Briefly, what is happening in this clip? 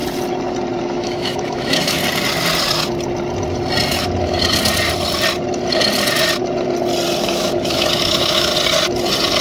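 Wood lathe running with a steady motor hum while a turning tool cuts the inside of a spinning walnut crotch bowl. The rough shaving sound of the cut breaks off for a moment many times as the tool is lifted and set in again for each pass.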